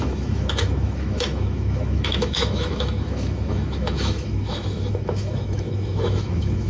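Small clicks and taps of a stovetop moka pot being handled and its upper chamber screwed onto the base, with one sharper click about two seconds in. A low steady hum runs underneath and drops away about halfway through.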